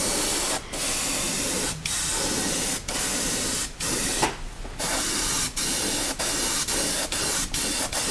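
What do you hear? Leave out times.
Iwata HP-C gravity-feed airbrush spraying paint in a run of short strokes.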